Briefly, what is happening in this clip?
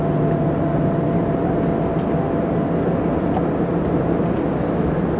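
Steady mechanical hum of a docked cruise ship's machinery: a constant low drone with a fainter higher tone over it.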